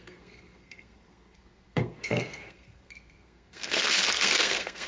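Glazed pottery pieces clinking against other china: a few light ringing ticks, then a sharper double clink about two seconds in. From about four seconds in, loud crinkling of tissue packing paper as the next piece is unwrapped.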